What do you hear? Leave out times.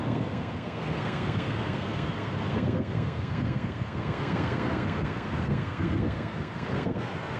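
Wind buffeting the microphone on a moving motorcycle, over engine and road-traffic sound.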